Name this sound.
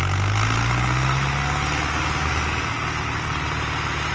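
tractor engine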